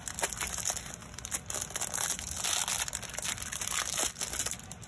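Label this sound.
plastic wrapping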